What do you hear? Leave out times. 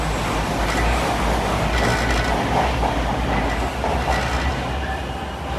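Siemens Inspiro metro train pulling out along the platform.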